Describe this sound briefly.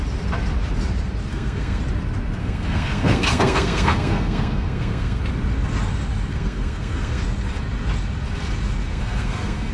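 Freight cars of a long manifest train rolling slowly past on the rails: a steady low rumble of wheels on track.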